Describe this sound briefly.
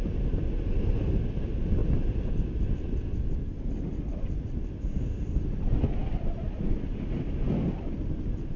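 Airflow buffeting the microphone of a handheld camera on a tandem paraglider in flight: a loud, steady low rumble of wind noise.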